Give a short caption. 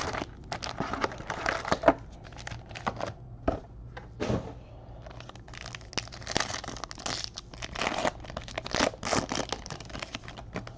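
Sealed trading-card boxes and foil card packs being torn open and crinkled by hand, with cardboard and cards handled in between.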